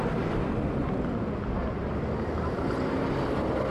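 Busy city street ambience: a steady wash of noise with the hum of a motor vehicle engine, which grows a little louder near the end.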